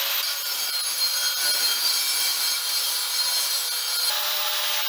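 Electric angle grinder running steadily, its disc grinding burrs off the inside edge of a metal sheet ring. The grinding eases for a moment about four seconds in.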